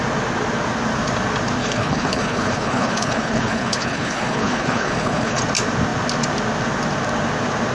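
Small sharp clicks and taps of plastic and metal parts being handled as a clip is fitted onto the end of a Xerox fuser's web supply roller, the sharpest click about five and a half seconds in, over a steady background hiss.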